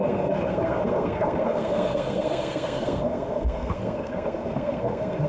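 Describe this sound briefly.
Scuba diver breathing through a regulator, heard underwater.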